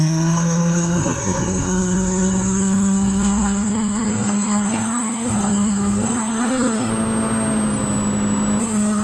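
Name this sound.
UTV engine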